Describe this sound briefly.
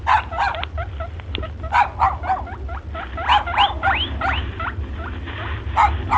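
A blue merle sheepdog barking: repeated short, sharp barks, singly and in quick pairs, with silence between them.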